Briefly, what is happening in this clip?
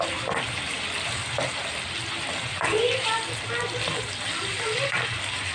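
Pork and garlic sizzling in a wok with a steady hiss while a spatula stirs them.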